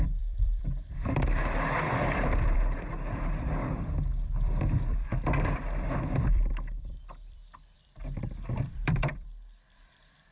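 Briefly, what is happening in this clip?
Loud rushing noise with a heavy low rumble from wind and water around a small boat on the river, broken by a few knocks.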